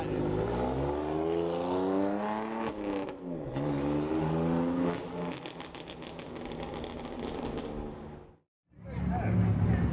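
A BMW performance car's engine revving hard as it pulls away, the note climbing, dipping briefly about three seconds in, then climbing again. From about five and a half to seven and a half seconds in, a rapid run of sharp crackles and pops comes from the exhaust, and the sound cuts off abruptly near the end.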